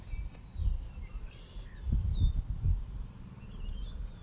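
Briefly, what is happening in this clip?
Outdoor birds chirping with short, sliding high calls, over irregular low rumbling gusts of wind on the microphone.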